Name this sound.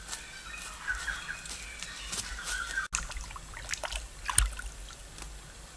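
water splashing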